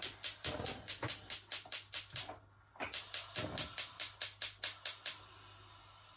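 Gas hob's spark igniter clicking rapidly, about five clicks a second, as a burner is lit. The clicking comes in two runs with a short break about two and a half seconds in, then stops, leaving a faint steady hiss.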